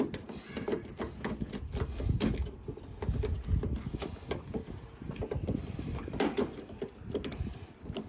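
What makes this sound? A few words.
cordless drill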